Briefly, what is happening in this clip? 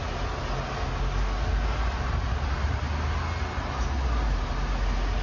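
Thunderstorm ambience: a steady rushing of wind and rain.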